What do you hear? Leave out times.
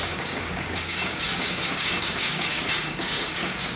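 Dot-matrix printer printing on continuous-form paper.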